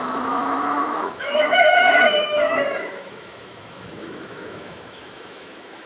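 Australorp rooster crowing once: a lower opening note, then a louder, higher held note, the call ending about two and a half seconds in.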